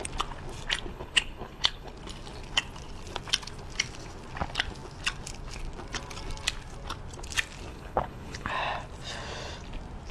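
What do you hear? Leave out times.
Close-miked chewing of sea snail meat, with many small wet clicks and smacks of the mouth.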